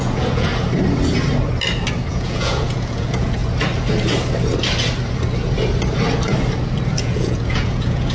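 Metal spoon and chopsticks clinking against a bowl while a man eats mixed rice, with three sharp clinks standing out over softer scraping and eating noises. A steady low hum runs underneath.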